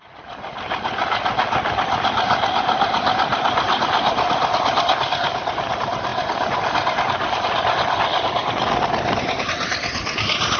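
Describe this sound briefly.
Passenger train running at speed, heard from an open coach door: a steady rush of wheels on rail with wind noise.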